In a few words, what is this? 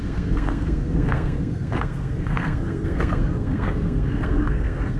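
footsteps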